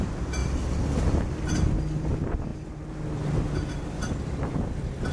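WWII half-track's engine running with a steady low drone as the vehicle drives slowly past, with a few brief high squeaks.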